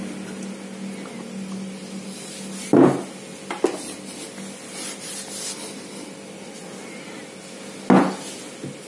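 Small hard objects, reel parts or tools, knocked and set down on a work surface: two sharp knocks about five seconds apart, with lighter clicks and handling noise in between, over a faint steady hum.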